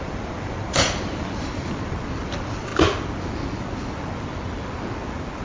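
Two sharp plastic clicks about two seconds apart, the lids of a fusion splicer's fibre holders and wind cover being snapped shut over the loaded fibre.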